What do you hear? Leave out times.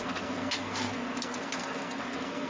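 Straw fire burning and crackling.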